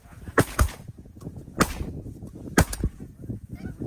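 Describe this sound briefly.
A flock of geese honking.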